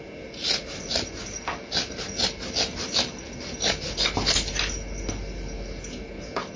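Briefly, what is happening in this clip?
Scissors cutting through thick, fluffy white batting.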